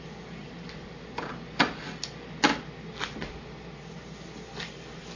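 Kitchen handling noises: a few short, sharp taps and knocks as a flour tortilla is folded into a wrap and set toward an electric griddle, over a steady low hum. The two loudest knocks come about one and a half and two and a half seconds in.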